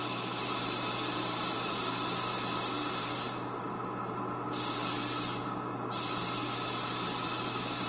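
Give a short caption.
Gravity-feed paint spray gun spraying orange enamel.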